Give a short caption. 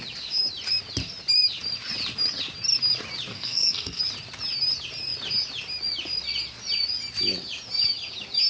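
A brood of young quail chicks peeping nonstop.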